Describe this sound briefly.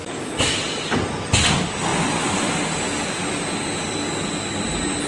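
Automatic bucket filling and packing line machinery running steadily, with a faint high steady whine.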